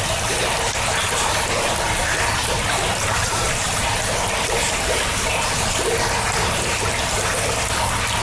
The Nil river in a tunnel below the street, and at the back, a cropper, active in the fields.